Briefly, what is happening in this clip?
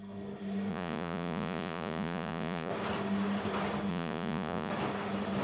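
BEKO WMB 51441 front-loading washing machine running mid-wash.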